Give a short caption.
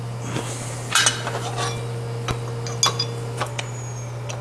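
The air-driven hydraulic pump of a Vevor CH-70 hole punch runs with a loud, rapid pulsing.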